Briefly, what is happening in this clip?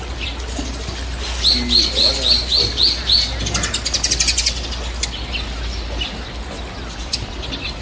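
Small bird chirping over steady outdoor background noise.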